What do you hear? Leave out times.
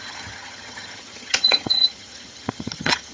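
8000 BTU LG window air conditioner being started.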